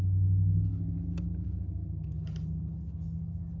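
Freezer running with a steady low hum, a little louder during the first second.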